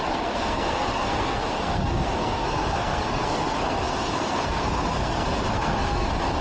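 Matanuska River's fast current rushing past a rocky bank in a steady wash of water noise, with a gust of wind buffeting the microphone about one and a half seconds in.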